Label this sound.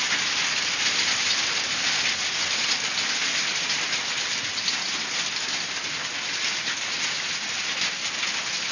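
rain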